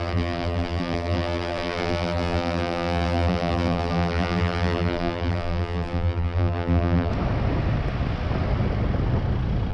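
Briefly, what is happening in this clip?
A car driving on a wet road.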